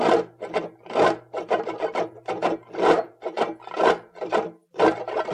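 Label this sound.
scraping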